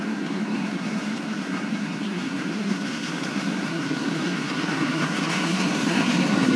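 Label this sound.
train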